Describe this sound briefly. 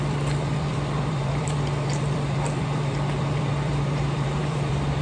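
A steady low hum throughout.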